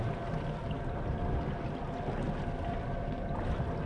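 Steady wind noise on the microphone over choppy sea washing against a fibreglass boat hull.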